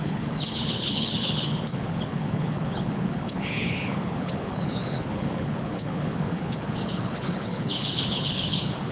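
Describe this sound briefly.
A looped birdsong recording.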